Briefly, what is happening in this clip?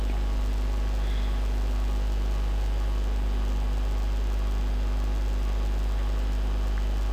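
Steady low electrical mains hum, a deep buzz with a row of overtones above it and a faint hiss behind.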